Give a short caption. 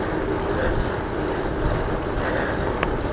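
Rad Rover fat-tyre electric bike rolling along a paved trail: a steady tyre hum and wind rush, picked up through the camera mounted on the bike's frame.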